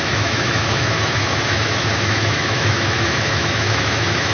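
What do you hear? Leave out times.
Steady hiss with a low hum, unchanging throughout, as goat-meat curry cooks in an iron karahi over a lit gas burner.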